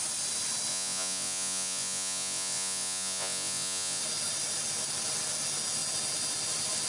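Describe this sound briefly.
AMIX PT-100 horizontal band sawmill running with no log in the cut, its electric motor driving the band blade: a steady hiss with a few faint steady tones.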